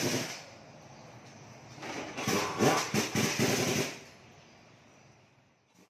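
Rapid metallic clattering and knocking in two bursts, about a second and about two seconds long, as a heavy truck tyre on its steel rim and the metal mounting cones are handled at a wheel balancer. It then dies away and cuts off.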